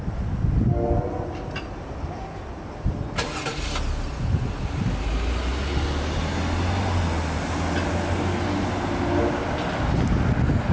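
Road traffic at a railroad crossing: car engines rumbling low and pulling away across the tracks from about four seconds in. There is a short pitched tone about a second in and a sharp clack a little after three seconds.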